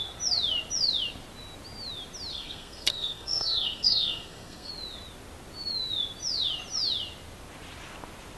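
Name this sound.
bird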